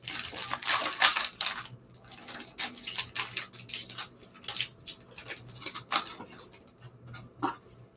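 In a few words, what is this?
foil wrapper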